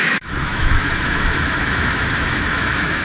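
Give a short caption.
Steady loud rush of a cascade of water pouring through a narrow rock slot.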